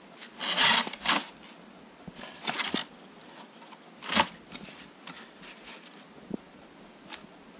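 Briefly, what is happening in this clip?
Clear plastic packaging bag crinkling and a cardboard box being handled.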